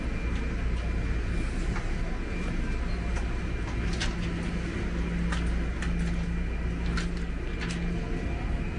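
Toronto Rocket subway train running through the tunnel, heard from inside the car: a steady low rumble with a droning hum that grows stronger about halfway through, and a few sharp clicks and rattles.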